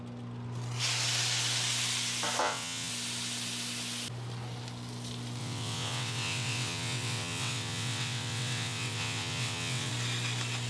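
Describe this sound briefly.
Steak searing on a hot grill after being brought to about 110 degrees inside.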